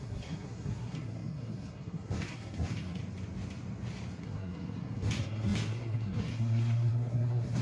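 KTM tram heard from inside the car as it moves off: a steady low running hum with occasional short knocks and clatter. The hum swells noticeably about two thirds of the way in.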